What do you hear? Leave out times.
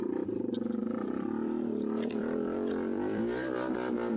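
Honda EX5 underbone motorcycle's single-cylinder four-stroke engine running while riding.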